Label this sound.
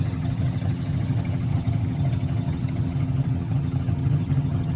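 motorcycle engine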